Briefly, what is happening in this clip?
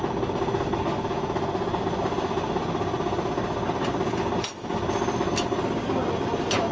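Automatic batter-dispensing mini-bread machine running: a steady mechanical hum, broken by irregular sharp clicks and clacks as the metal dispenser plates work over the cast-iron molds.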